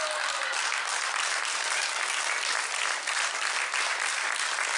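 Theatre audience applauding steadily: many hands clapping at once in a dense, even patter.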